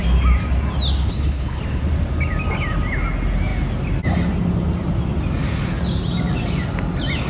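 Birds chirping and calling in short, scattered notes and quick pitch glides over a steady low rumble of outdoor background noise.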